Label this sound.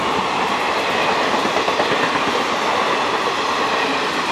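train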